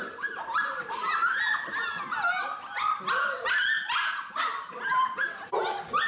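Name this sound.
puppies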